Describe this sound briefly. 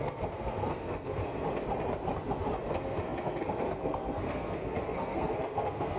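Passenger coaches of a train rolling past, a steady loud noise of steel wheels running on the rails.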